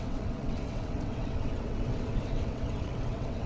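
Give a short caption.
Inside a new articulated city bus on the move: steady engine and road rumble.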